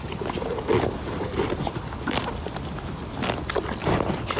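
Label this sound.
pony grazing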